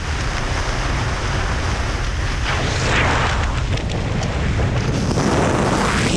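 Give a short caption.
Wind buffeting the microphone of a helmet camera during a parachute descent under canopy.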